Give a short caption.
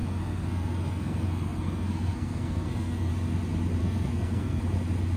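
Arvor motorboat's engine running steadily under way, a constant low drone, with water and wind rushing past the hull.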